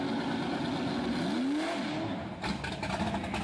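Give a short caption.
Big-block Chevy V8 (523 cubic inches, solid-roller cam) in a 1968 Camaro drag car.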